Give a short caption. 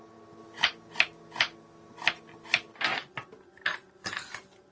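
Chef's knife chopping winter radish into thick strips on a wooden cutting board.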